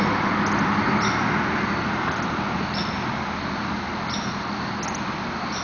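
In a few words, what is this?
outdoor ambience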